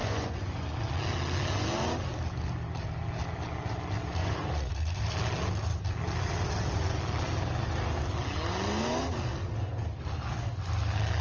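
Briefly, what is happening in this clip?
Several demolition derby cars' engines running loud together, revs repeatedly climbing and dropping as the drivers accelerate and back off, over a constant heavy engine drone.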